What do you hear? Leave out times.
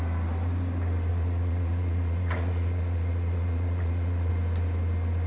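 XCMG truck crane's diesel engine running with a steady low hum.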